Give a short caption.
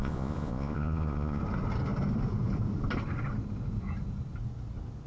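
Road noise of a car driving, heard from inside the vehicle on dashboard footage.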